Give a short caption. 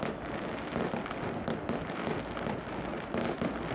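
A dense barrage of fireworks and firecrackers.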